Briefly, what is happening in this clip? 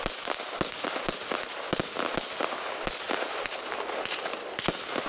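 A 65-shot brocade-with-crackle firework cake firing: a rapid, unbroken run of sharp shot reports and bursting shells, with crackling between them.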